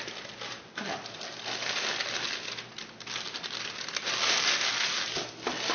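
Clear plastic bag crinkling and rustling as it is handled and shaken out, cake mix pouring from it into a glass mixing bowl; the rustle is loudest near the end.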